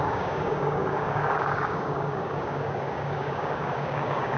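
A steady engine drone, a low even hum that holds without a break.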